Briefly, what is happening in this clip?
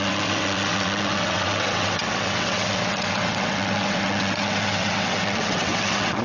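Diesel engine of a Cat demolition excavator running steadily.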